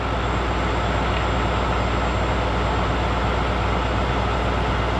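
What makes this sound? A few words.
fire truck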